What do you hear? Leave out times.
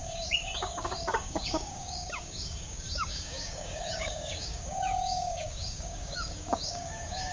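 Hens clucking on and off.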